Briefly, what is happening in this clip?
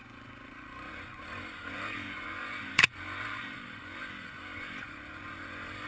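Four-stroke single-cylinder Yamaha TT-R dirt bike engine running at low throttle on a rough trail.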